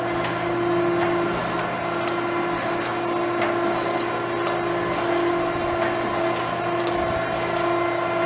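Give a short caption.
Steady hum and whine of running industrial machinery: a constant pitched tone over an even mechanical noise, with a few faint ticks.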